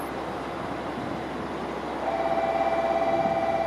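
A diesel railcar idling at a platform, with a steady engine rumble. About halfway through, a steady pulsing buzz starts and keeps going.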